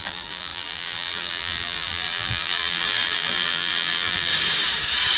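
Cordless drill running steadily with a high whine as it bores into an aluminium door frame, briefly louder just before it stops abruptly near the end.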